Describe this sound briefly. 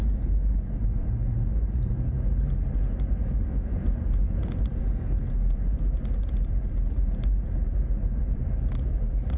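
Inside a moving car: steady low engine and road rumble while driving.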